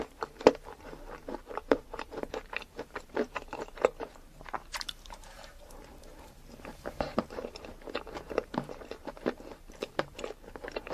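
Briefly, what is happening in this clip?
Close-miked bites into the hard chocolate shell of ice cream bars: crackling, crunching snaps with chewing in between.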